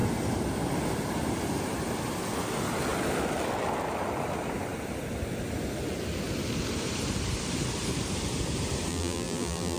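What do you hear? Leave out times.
Pacific surf breaking and washing up over a pebble beach.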